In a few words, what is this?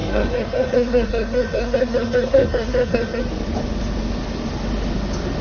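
buzzer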